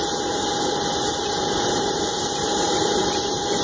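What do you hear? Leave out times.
Aircraft jet turbines idling: a steady rush with a constant whine held over it, its level unchanging throughout.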